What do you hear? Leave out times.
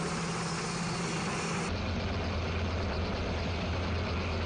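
Sikorsky HH-60 Pave Hawk helicopter running, its twin turboshaft engines and rotors making a loud, steady noise with a constant hum.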